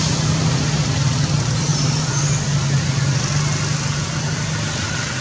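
A steady low motor hum, even throughout, like an engine idling.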